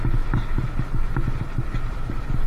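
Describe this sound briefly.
Bicycle and its handlebar-mounted camera rattling and knocking irregularly as the bike rolls over a rough lane, over a steady low rumble of the tyres.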